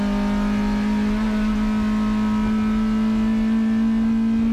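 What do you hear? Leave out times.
Toyota AE86 Corolla's 4A-GE four-cylinder engine pulling hard on track, its pitch climbing slowly and steadily.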